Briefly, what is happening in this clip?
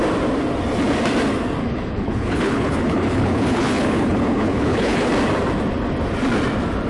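Double-stack container well cars of a freight train rolling past close by: a loud, steady rumble of wheels on rail.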